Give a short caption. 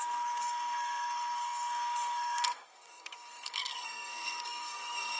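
Wood lathe running with a steady high whine while the spinning bowl is sanded.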